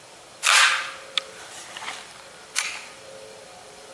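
Sharp metallic clicks from a Hall flintlock breech-loading rifle's lock and breech mechanism: a loud snap under a second in, a faint click after it, and a second snap near three seconds.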